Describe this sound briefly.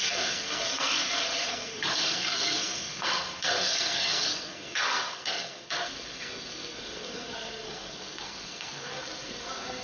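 Sauce sizzling steadily in a wok over a gas burner.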